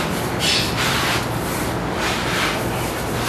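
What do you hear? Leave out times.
Breathing.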